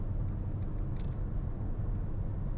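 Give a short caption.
Cab interior of a 2013 Fiat Ducato 150 Multijet van at about 160 km/h on the motorway: the 2.3-litre four-cylinder turbodiesel drones steadily under a constant rush of wind and tyre noise.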